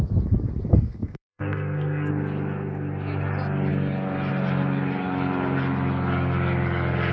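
Gusty wind buffeting the microphone, then, after a brief cut, a single-engine high-wing propeller plane's engine droning steadily as it flies over.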